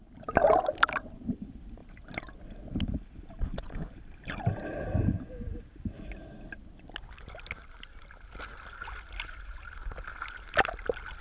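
Sea water sloshing and gurgling against a GoPro's waterproof housing as it bobs at the surface, dipping in and out of the waves, with irregular splashes and small taps.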